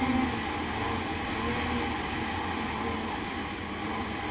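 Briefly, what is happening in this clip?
A 2015 Ski-Doo Summit 600 snowmobile's two-stroke engine running at speed.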